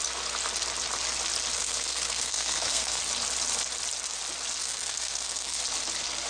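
Kkwabaegi twisted doughnut dough deep-frying in a small pan of hot oil, with the dough still pale and just put in. It makes a steady sizzle thick with fine crackling bubbles.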